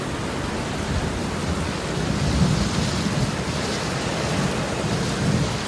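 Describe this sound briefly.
Heavy rain falling steadily with rolling thunder.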